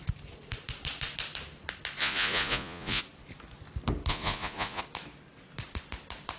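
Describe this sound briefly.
Folded leather strip bent, squeezed and rubbed close to the microphone, giving dense crackling and creaking.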